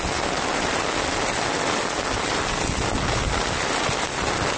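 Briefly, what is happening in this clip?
Heavy rain falling on a paved road and roadside grass.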